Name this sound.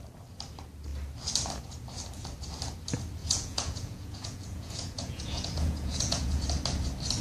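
tortoise footsteps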